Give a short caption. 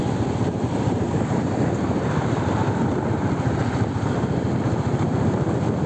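Steady road-travel noise from a moving vehicle: a dense, even rumble of engine and tyres mixed with wind buffeting on the microphone.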